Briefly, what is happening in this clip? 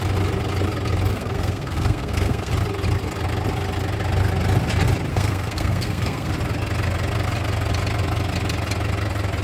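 Tractor diesel engine running steadily close up, a low drone.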